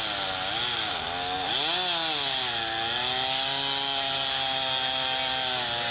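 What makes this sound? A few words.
chainsaw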